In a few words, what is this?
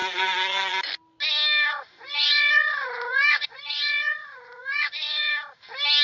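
kitten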